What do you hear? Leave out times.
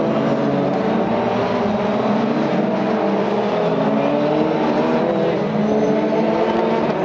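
Several open-wheel single-seater race cars running at racing speed, their engine notes overlapping and revving up and down continuously.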